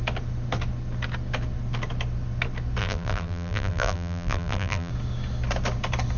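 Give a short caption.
Typing on a computer keyboard: irregular runs of key clicks, some in quick clusters with short pauses between, over a steady low hum.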